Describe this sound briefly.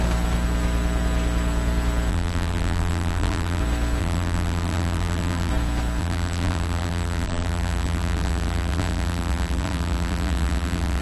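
Steady electrical mains hum with faint hiss in the audio feed.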